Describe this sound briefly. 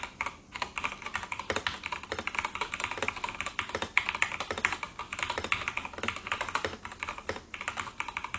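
Fast continuous typing on a TKL mechanical keyboard with Gateron KS3 Black linear switches and PBT dye-sub keycaps: a dense run of key clacks, broken by a few brief pauses.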